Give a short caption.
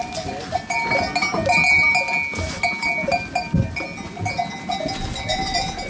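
Bells on a flock of grazing goats clinking and jangling throughout.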